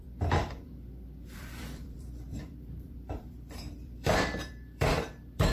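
Chinese cleaver chopping shrimp on a wooden cutting board: a single sharp chop, a few quieter handling knocks, then three loud chops in quick succession near the end, the blade ringing briefly after some of them.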